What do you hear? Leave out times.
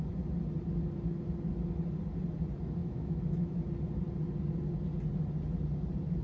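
Airbus A320 cabin noise while taxiing after landing: the jet engines at idle make a steady low drone with a constant hum, heard inside the cabin beside the wing.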